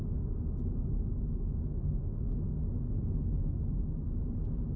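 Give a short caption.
Steady low road and engine rumble inside the cabin of a moving car, with a few faint scattered ticks.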